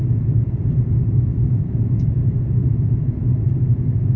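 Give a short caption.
Airbus A340-300 cabin noise in flight on approach: a steady low drone of airflow and the four CFM56 engines, with a few faint ticks.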